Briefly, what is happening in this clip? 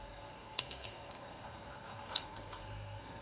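Spanner clinking against the valve rocker's adjusting screw and locknut on a Simson AWO 425 T's single-cylinder four-stroke engine as the valve clearance is readjusted. There are sharp metallic clicks.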